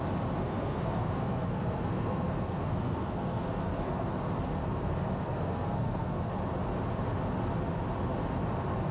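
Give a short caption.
Steady road and engine noise inside a car cruising at highway speed.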